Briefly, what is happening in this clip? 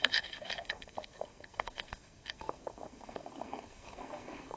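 A small furry pet scrambling about its pen, its feet and body rustling and scratching through hay and fleece bedding in quick irregular clicks and patters.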